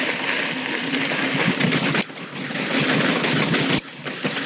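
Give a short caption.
Mountain bike riding fast down a dry dirt trail: steady tyre and trail noise with scattered knocks and clatter from the bike.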